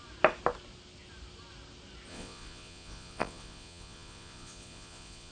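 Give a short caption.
Metal measuring spoon clinking against a glass sugar jar and its metal lid.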